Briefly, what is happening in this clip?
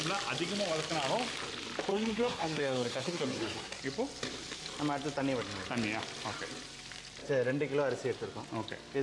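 Tempering sizzling in hot oil in a large kadai as it is stirred with a long metal ladle, with men talking over it.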